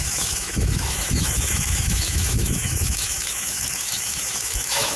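Cheese and a folded tortilla frying on a hot Blackstone flat-top griddle: a faint steady sizzle. Irregular low rumbles of wind gust on the microphone over it.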